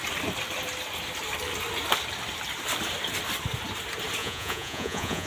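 Meltwater trickling and dripping from the hail-laden plastic sheeting of a greenhouse roof: a steady trickle with scattered light ticks and one sharper tick about two seconds in.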